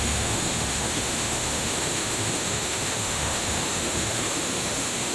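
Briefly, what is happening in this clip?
Steady rush of muddy floodwater flowing fast past a dirt bank.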